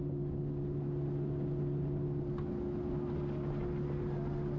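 Outboard motor of a small fishing boat running at a steady cruising speed, its drone holding one pitch, over the rush of the hull through choppy water.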